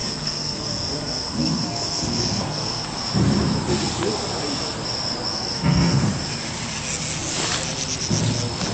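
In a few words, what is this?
cricket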